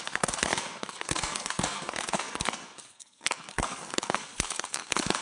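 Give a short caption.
A Winner Brand Kungfu Bada Deluxe 1000-shot firecracker string (wala) bursting in a dense, rapid crackle of bangs.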